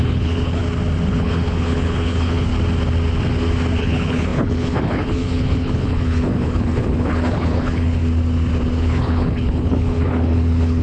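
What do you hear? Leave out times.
Motorboat engine running steadily at speed, with wind on the microphone.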